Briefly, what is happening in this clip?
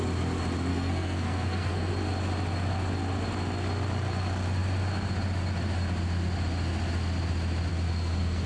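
Heavy diesel truck engines labouring up a steep climb in low gear, running loud and steady, with a steady high-pitched whine above the engine noise.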